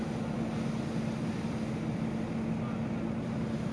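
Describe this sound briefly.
Fire engine running its pump at a steady speed, a constant low drone, under the rushing hiss of water from the hose lines.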